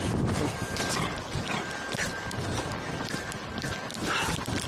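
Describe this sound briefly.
A ridden horse's hooves striking the dirt of an arena in uneven footfalls.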